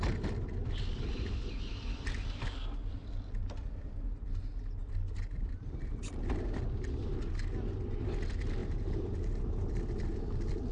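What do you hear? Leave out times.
Steady city street traffic and road noise with a low rumble, picked up from a moving bicycle, with a few short knocks along the way.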